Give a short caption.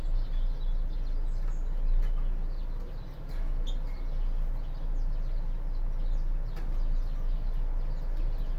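European greenfinches in a cage giving scattered short chirps and high calls, some sliding in pitch, over a steady low hum.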